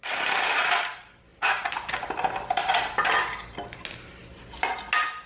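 A cordless impact driver runs for under a second, removing a bolt from a trailing-arm bracket. It is followed by a string of sharp metallic clinks and clatters as the loose bracket, bolts and bushing are handled.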